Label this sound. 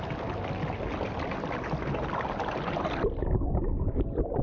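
creek water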